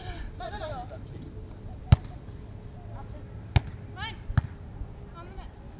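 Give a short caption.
Volleyball being played on sand.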